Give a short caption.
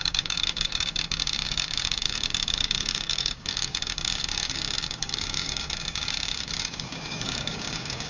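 Hornby OO gauge GWR King Class model locomotive running past with its train: a motor hum.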